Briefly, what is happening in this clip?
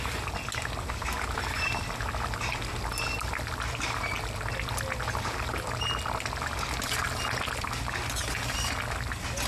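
Thin chicken and potato curry simmering in a metal pan over a wood fire, with scattered small bubbling pops and clicks as a metal spatula stirs it. A few short high chirps come and go.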